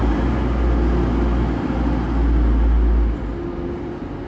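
Diesel engine of a TransPennine Express Class 185 multiple unit running at the platform. A deep rumble sits under it and falls away about three and a half seconds in.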